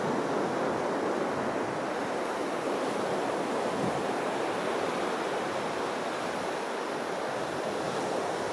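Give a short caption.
Steady rushing of sea surf, with wind.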